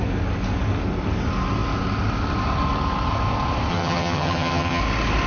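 Small Toyama portable generator running steadily: a constant low engine rumble with a steady whine that comes up about a second in.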